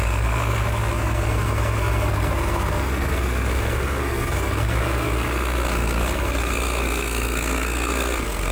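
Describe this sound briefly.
Diesel engines of backhoe loaders running and revving as they dig and push soil. The engine note rises and falls with a deep, steady rumble underneath.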